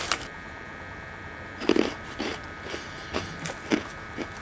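A few short, soft crunches of a crunchy snack being chewed, scattered through the second half, over a steady electrical hum.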